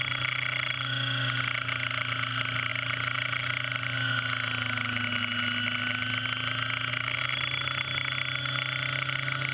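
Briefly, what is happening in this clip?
Radio-controlled model helicopter's motor and rotors running in flight, recorded on board.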